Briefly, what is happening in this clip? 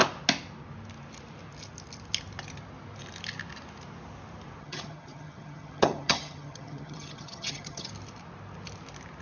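A knife slicing a green bell pepper on a wooden cutting board: soft cuts with a few sharp knocks as the blade meets the board.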